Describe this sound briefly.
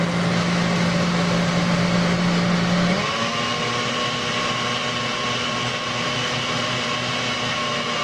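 Countertop blender running, puréeing a green salsa.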